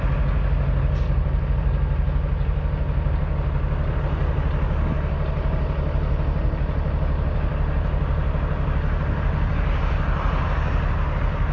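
Cummins ISX diesel engine of a 2008 Kenworth W900L semi truck idling steadily, heard from inside the cab.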